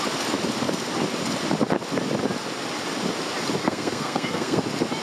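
Steady rush of breaking surf, with wind buffeting the microphone.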